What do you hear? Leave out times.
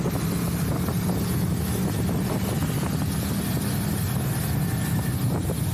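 Motorcycle ridden at a steady pace, its engine running as a continuous low drone under a steady rush of wind on the microphone.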